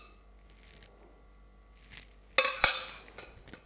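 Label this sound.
pots and cutlery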